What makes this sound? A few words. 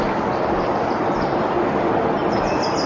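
songbird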